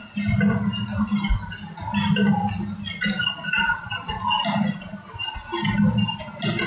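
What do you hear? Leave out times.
Wire whisk stirring a milk mixture in a white bowl.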